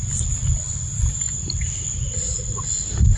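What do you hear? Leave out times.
Outdoor ambience: a steady high insect drone over a low rumble on the microphone.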